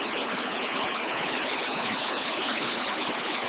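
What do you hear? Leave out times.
Small forest creek running over rocks and logs.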